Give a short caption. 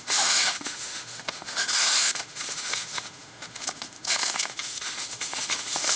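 Freshly sharpened knife slicing into a sheet of paper held in the hand, a paper-cutting test of the new edge.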